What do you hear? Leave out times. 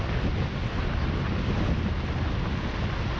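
Wind rushing over the microphone of a moving motorcycle: a steady low rumble that stays level throughout.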